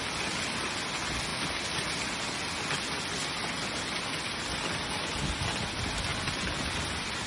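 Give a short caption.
Rain mixed with small hail falling steadily on concrete pavement, an even hiss of many small impacts.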